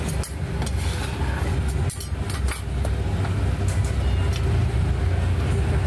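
A steady low motor rumble, with a few sharp clicks in the first three seconds.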